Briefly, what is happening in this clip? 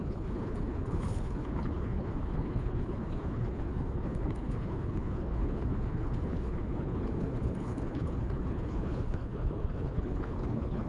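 Steady rushing noise of rain and wind on an action camera's microphone.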